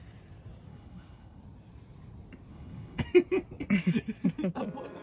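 A person laughing: a run of short chuckling bursts beginning about three seconds in and dying away about a second and a half later.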